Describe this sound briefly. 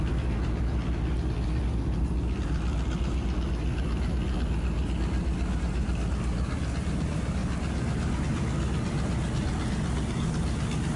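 Diesel engine of a Moskva-type river pleasure boat running steadily as the boat gets under way: a loud, even, low drone.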